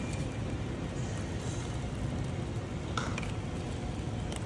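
Steady low mechanical hum, with a short crinkle of a thin plastic bag a little after three seconds in as a bag of carrot juice is handled and tied.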